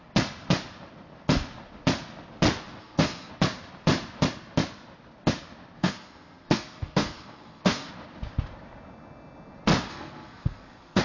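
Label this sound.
fireworks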